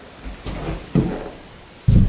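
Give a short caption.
Durock cement board being laid on a plywood subfloor.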